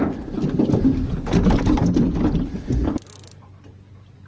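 Rumbling, rustling noise on the microphone, with knocks, that cuts off suddenly a little over three seconds in, leaving a faint low hum.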